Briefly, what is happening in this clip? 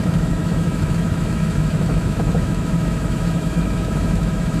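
Helicopter in flight heard from inside the cabin: a loud, steady drone of engine and rotor with several steady whining tones above it.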